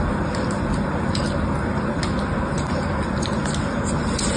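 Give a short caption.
Small knife cutting and shaving a strip of soap: scattered crisp cuts and snaps over a steady low rumble of background noise.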